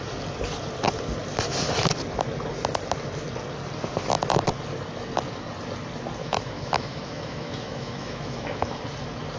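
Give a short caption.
Thick tomato stew simmering in a saucepan: scattered pops and clicks over a low steady hiss, with a denser run of louder knocks late on.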